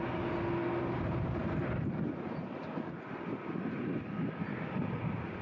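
Jet airliner engines running at taxi power: a continuous rumble and hiss. The deepest rumble drops away about two seconds in.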